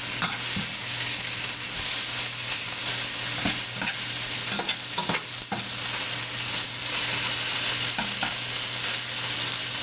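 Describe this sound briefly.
Ribeye steaks sizzling steadily in oil in a stainless steel pan on high heat. Several sharp clicks of metal tongs against the pan come as the steaks are turned over.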